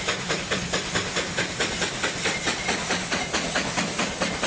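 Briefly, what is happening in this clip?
Steam locomotive's whistle, several notes sounding together, blowing a long blast that wavers in pitch.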